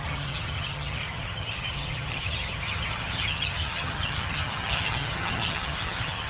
Binlang Rd., Beinan Township - in the woods
Stepping on leaves, Birds singing, Traffic Sound, Zoom H6 M/S